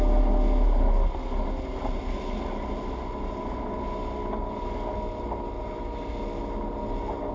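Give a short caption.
Motorboat engine running under way while towing, with rushing water and wake noise.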